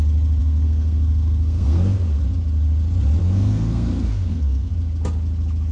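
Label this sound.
car engine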